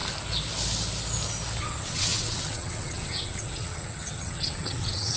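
Steady high-pitched insect drone with a few short chirps, and brief rustles of cattail leaves brushing past.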